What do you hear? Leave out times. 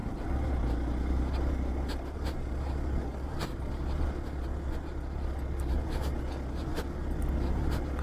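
Hero Xpulse 200 4V single-cylinder motorcycle running on an off-road trail, with heavy wind rumble on the helmet-mounted microphone and scattered knocks from the rough ground.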